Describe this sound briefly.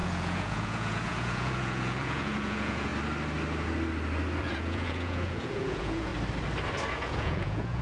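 Heavy diesel trucks, a Mitsubishi and a Hino FM260TI, running at low speed as they crawl past one after another, their engine note rising and falling.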